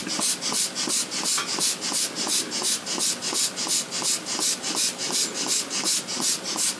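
Tim Holtz Distress Marker Spritzer being squeezed over and over, each squeeze a short hiss of air that blows ink off the Distress marker's tip onto cardstock. The puffs come in a steady rhythm, about four a second.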